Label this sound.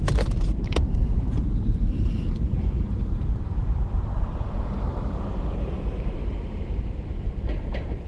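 car traffic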